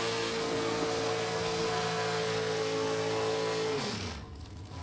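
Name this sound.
truck engine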